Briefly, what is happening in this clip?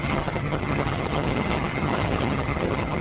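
Steady loud rush of wind buffeting the microphone of a camera on a moving bicycle, with road noise underneath and a thin steady high tone running through it.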